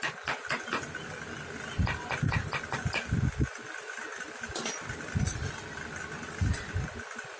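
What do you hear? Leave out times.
Wooden mallet striking a steel hand chisel as it cuts a relief pattern into a wooden dome.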